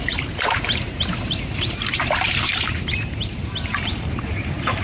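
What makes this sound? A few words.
water splashing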